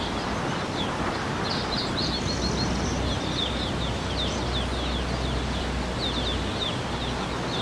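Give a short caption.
Steady rush of churning river water and waterfall spray, with a low boat-engine hum underneath. Birds chirp quickly and repeatedly over it in short runs.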